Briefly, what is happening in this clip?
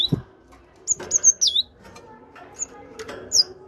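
Great tit singing and calling.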